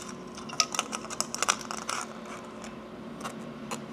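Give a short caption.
Hard plastic parts clicking and tapping as they are handled and pressed together by hand.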